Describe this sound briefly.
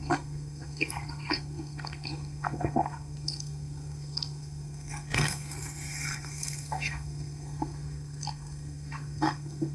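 Close-miked chewing of breadcrumb-speckled stuffed-crust pizza: scattered wet mouth clicks and small crunches.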